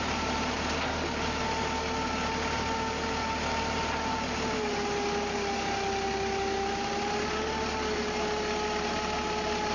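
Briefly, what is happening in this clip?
Clark forklift engine running steadily, with a high whine over a low hum that sags in pitch a few times.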